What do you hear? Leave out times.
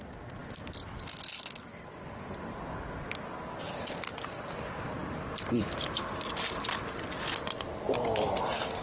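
Scattered clicks and crunches of oyster shells and stones knocking and scraping together as they are handled in shallow water and mud.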